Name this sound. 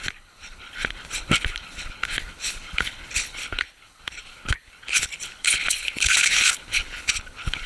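cat footsteps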